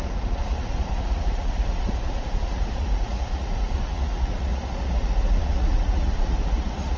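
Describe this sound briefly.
Steady low rumble of a car heard inside its cabin.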